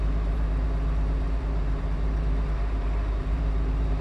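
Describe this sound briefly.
Case IH 2388 combine's diesel engine running steadily with a deep hum.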